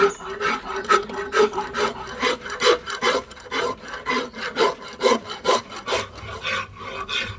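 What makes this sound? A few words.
hand file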